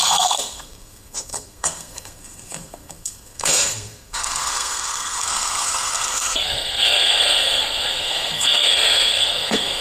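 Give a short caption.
Battery-powered toy kitchen appliances run one after another.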